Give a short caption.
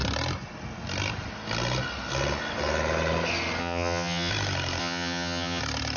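Mahindra 475 tractor's diesel engine working hard under the load of a fully laden trailer.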